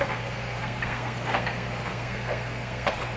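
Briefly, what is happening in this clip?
A few light clicks and taps of small plastic dollhouse furniture being handled and set down, over a steady low hum.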